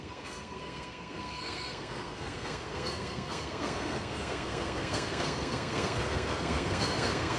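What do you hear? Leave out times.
A New York City Subway 7 train pulls out along the steel elevated structure.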